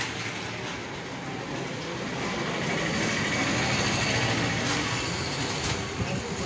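A vehicle passing: a steady rumble and hiss that builds about one and a half seconds in, peaks in the middle and eases off again.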